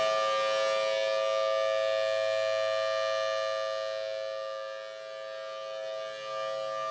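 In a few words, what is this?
siren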